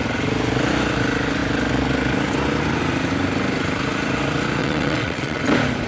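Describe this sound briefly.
Husqvarna SMR 510 supermoto's single-cylinder engine running steadily while ridden slowly.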